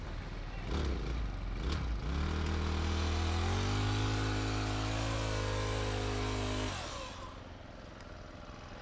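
Small petrol engine of a powered rope ascender revving up about one and a half seconds in and running at high speed for about four seconds, then dropping back suddenly as the throttle is let off. A couple of short knocks come just before it speeds up.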